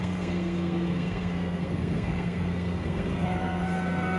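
Steady engine drone and road noise inside a vehicle driving alongside a moving passenger train. About three and a half seconds in, a long multi-tone horn sounds.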